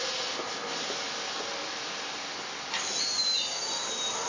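R68A subway train running past on its track, a steady rumble and hiss of wheels on rail. About three seconds in it gets louder, and brief high-pitched wheel squeals sound for about a second.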